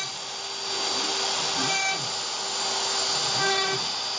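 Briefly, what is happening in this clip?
CNC router spindle running with a steady high whine while its bit cuts grooves into a wooden drumstick turned on a rotary axis.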